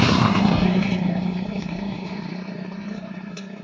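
A small motor vehicle's engine running close by with a fast, even pulsing hum, loudest in the first second and then fading steadily.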